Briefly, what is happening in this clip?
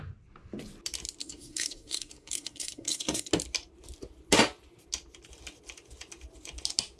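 Hand ratchet clicking in rapid runs while bolts on a Yamaha PW80's engine side cover are worked loose, with single metallic clinks of tools between the runs.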